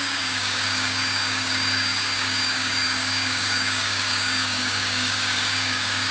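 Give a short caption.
Dremel rotary tool on a flexible shaft running at speed with a polishing wheel and compound on jumbo guitar frets: a loud, steady high whine that wavers slightly in pitch as the wheel is worked along the frets.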